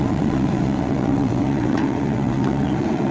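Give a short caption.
JCB 3DX backhoe loader's diesel engine running steadily while the backhoe arm digs and swings, with a few light knocks.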